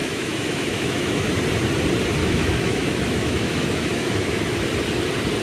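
Small waves breaking and washing onto a sandy beach: a steady, low rushing noise of surf.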